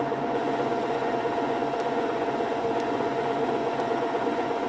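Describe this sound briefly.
Märklin H0 model trains running on the layout.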